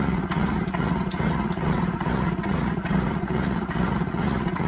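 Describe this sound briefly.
Stihl MS 382 chainsaw being pulled over and over on its recoil starter with the spark plug out, so the engine turns without firing and blows the flooded cylinder clear of fuel. The pulls come fast and steady.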